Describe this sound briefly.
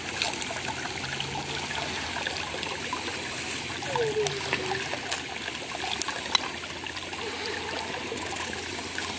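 Shallow stream trickling and rushing steadily over stones, with occasional sharp clicks and cuts as a knife slices through a watermelon.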